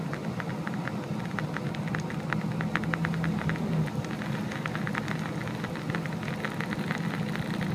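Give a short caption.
Egg sizzling and crackling as it cooks inside the Rollie Eggmaster's heated non-stick tube.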